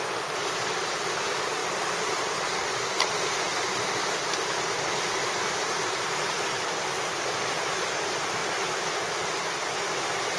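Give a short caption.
River water rushing steadily over shallow rapids, an even, unbroken hiss.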